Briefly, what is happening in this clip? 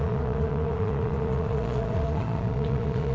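Hitachi ZX210 amphibious excavator's diesel engine running steadily under load, with a constant hydraulic hum over the engine rumble.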